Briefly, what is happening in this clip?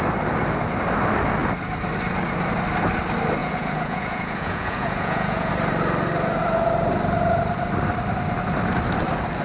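Onboard sound of a go-kart engine at race pace, its note rising and falling as the kart accelerates along the straights and lifts for the corners.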